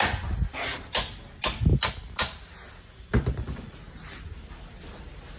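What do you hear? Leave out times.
Kick-start lever of a Honda Lead 100 two-stroke scooter worked by hand.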